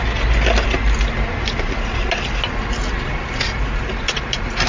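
Eating sounds of people snacking on fries: about half a dozen short, sharp mouth clicks and smacks, the loudest a little past two seconds in, over a steady low rumble.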